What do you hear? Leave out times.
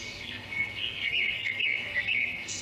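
A songbird singing.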